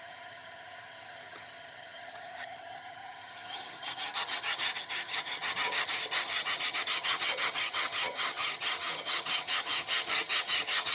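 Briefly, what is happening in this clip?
150-grit sandpaper rubbed in quick, even back-and-forth strokes over 3M tape on a 3D printer's bed, roughing up the surface.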